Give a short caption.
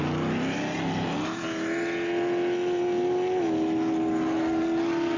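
Ultra4 race buggy engine running hard at high revs, holding a steady pitch with small step changes.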